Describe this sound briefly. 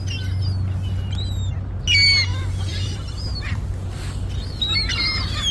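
A flock of gulls calling, many short squawking calls overlapping and coming in clusters, over a steady low rumble.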